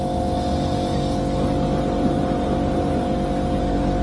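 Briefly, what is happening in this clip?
Kärcher K4 electric pressure washer running: a steady motor-and-pump hum of several held tones under the hiss of the water jet.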